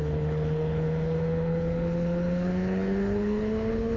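Kawasaki Ninja ZX-10R's inline-four engine pulling steadily in gear under acceleration, its pitch rising slowly, over wind noise. The pitch dips briefly right at the end.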